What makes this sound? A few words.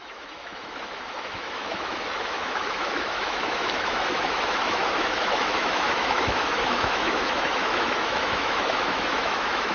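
waterfall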